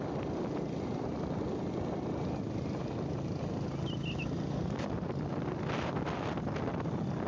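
Motorcycle riding along a road: the engine running steadily under heavy wind noise on the microphone.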